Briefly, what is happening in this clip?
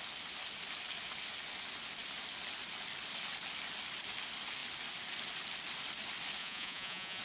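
Footsteps knocking on wet creek-bed rocks over a low rumble of noise from a GoPro in its waterproof case.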